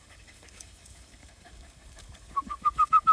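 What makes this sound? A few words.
dog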